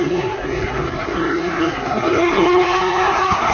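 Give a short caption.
Sport bike engine held at steady high revs while the rider keeps the bike on its back wheel in a wheelie, its pitch creeping slowly upward, with wind rumble on the microphone.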